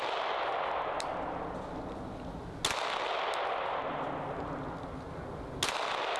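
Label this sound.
pistol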